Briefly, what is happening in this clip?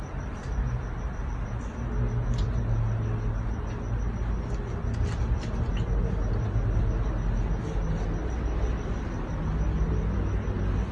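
Steady low mechanical rumble with a hum, from a running motor or engine.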